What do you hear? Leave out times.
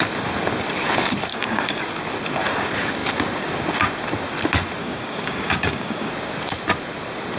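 Brush stems being chopped with a hand-held blade.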